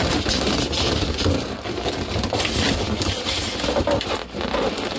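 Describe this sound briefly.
Foil and latex balloons being handled: irregular crinkling and rubbing with light taps, as a balloon topper on a plastic stick is pushed into the neck of a stuffed clear bubble balloon.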